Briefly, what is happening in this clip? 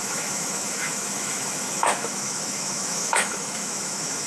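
Steady insect chorus, a high shrill hiss.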